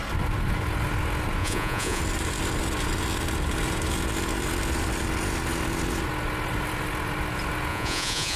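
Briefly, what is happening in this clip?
An engine running.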